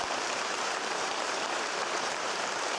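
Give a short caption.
Concert audience applauding steadily and at full strength throughout.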